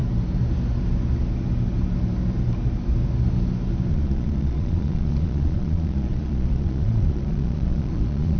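A steady low hum with an even hiss beneath it that does not change: background noise of the room or the recording.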